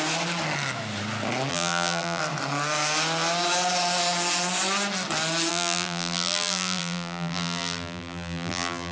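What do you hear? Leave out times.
Rally cars being driven hard past on a tarmac stage, engines revving high with the pitch climbing and dropping at each gear change and lift.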